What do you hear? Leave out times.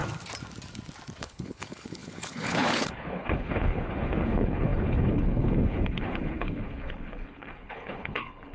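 Tannerite binary explosive detonating under a computer.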